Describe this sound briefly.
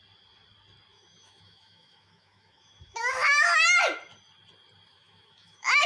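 A baby's high-pitched squeals.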